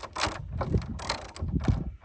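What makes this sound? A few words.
ratchet wrench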